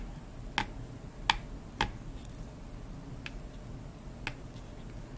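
Small sharp clicks of a diamond painting drill pen picking up special-shaped drills from a plastic tray and pressing them onto the canvas, about six taps at uneven spacing, the loudest about a third of the way in.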